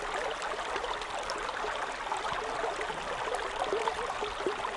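Shallow sandy-bottomed creek running: a steady babble of flowing water.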